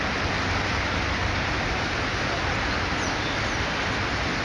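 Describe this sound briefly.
The flood-swollen St. Croix River rushing through rocky rapids: a steady, even rush of churning water.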